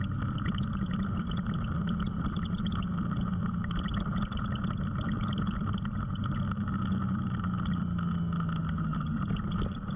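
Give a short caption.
Off-road vehicle engine running steadily while driving along a dirt trail at an even pace, with little change in pitch.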